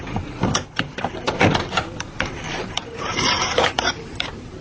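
A thin metal pick clicking and scraping inside a locked brass doorknob as the knob is jiggled to pick the lock. There are irregular sharp clicks, with a longer scraping rattle about three and a half seconds in.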